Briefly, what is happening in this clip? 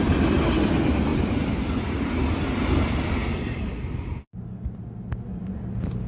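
Freight train wagons passing close at speed, wheels running on the rails.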